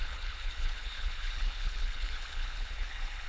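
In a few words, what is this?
wind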